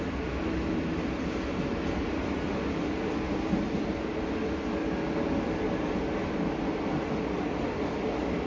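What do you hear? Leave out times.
Buenos Aires Subte Line E subway train running, a steady rumble with a low hum that shifts slightly in pitch.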